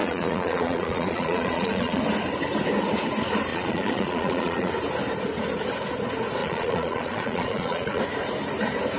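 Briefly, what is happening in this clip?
Multicrop paddy thresher running under load: a steady, dense mechanical clatter and hum from its threshing drum, shaking sieve and fans.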